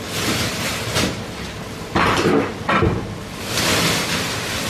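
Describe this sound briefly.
Plastic toiletry bottles being set down one after another on a bathroom counter, four sharp knocks, with rustling of a plastic bag in between.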